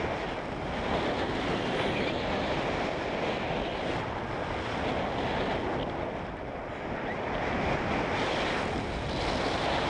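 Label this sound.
wind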